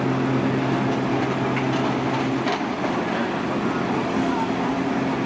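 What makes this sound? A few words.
combine engine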